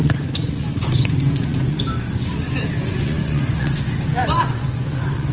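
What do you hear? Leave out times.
Sounds of an outdoor futsal game: players calling out and a few sharp ball kicks over a steady low rumble.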